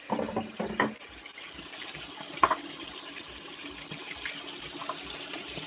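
Tap water running steadily, with a brief vocal sound about half a second in and a sharp click about two and a half seconds in.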